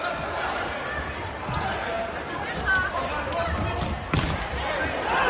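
Futsal ball kicked and passed on a sports-hall court, with a few sharp knocks of foot on ball. Players and spectators shout and talk in the hall.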